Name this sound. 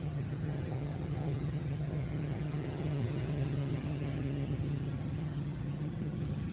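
rumble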